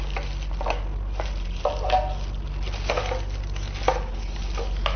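Hard plastic parts of a spice rack being handled: scattered clicks and knocks, roughly one a second, some with a brief ring, over a steady low hum.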